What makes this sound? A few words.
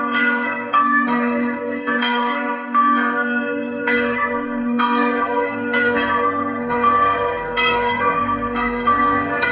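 church bell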